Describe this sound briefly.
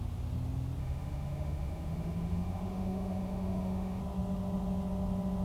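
Self-propelled forage harvester running as it chops standing maize, a steady whining drone.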